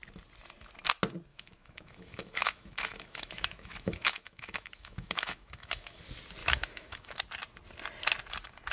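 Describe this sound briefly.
Stickerless Dayan GuHong 3x3 speed cube being scrambled by hand: rapid, irregular plastic clicks and clacks as its layers are turned.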